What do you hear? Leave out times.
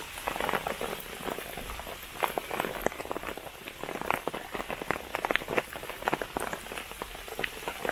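Rain pattering on a Panda VC canvas tarp, a dense, irregular stream of drops hitting the taut fabric.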